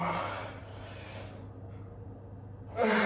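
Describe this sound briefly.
A man breathing hard under the strain of dumbbell curls.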